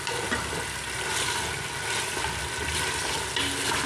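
Mutton pieces sizzling in hot oil in an aluminium pressure cooker on high heat while a wooden spoon stirs them, with a few sharp clicks of the spoon against the pot. The meat is being browned until its released juices cook off.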